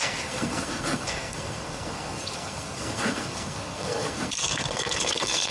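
A knife cuts cherry tomatoes on a wooden board, a few soft cuts. From about four seconds in, dried orecchiette pasta pours from a glass jar into a pot of water: a loud, dense stream of small clicks.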